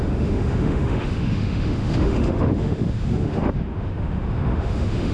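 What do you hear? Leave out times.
Wind buffeting a helmet-mounted microphone on a fast downhill ride down a dirt trail, with the rumble of tyres on dirt and several knocks as the bike and rider jolt over bumps and jumps.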